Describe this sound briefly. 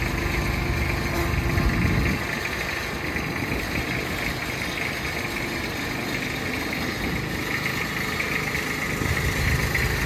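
Compact utility tractor's engine running at low speed while towing a light aircraft.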